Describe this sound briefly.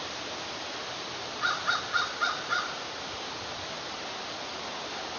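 Steady rushing background noise.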